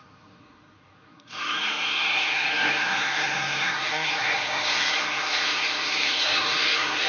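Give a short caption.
Small handheld rotary tool running at high speed with an abrasive bit held against a cast aluminium motorcycle wheel hub, a steady whine with a faint grinding hiss.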